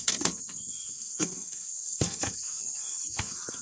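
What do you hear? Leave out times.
Hands slapping and pounding on a panel door: a series of irregular knocks and thumps over a steady high-pitched hiss.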